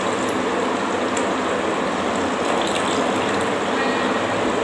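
Boiled neem-leaf water poured in a steady stream from a metal pot through a plastic tea strainer into a steel bowl, running and trickling evenly.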